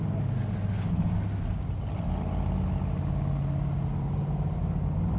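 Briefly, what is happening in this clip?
Formula Offroad buggy's engine revving as it climbs a steep, loose gravel slope.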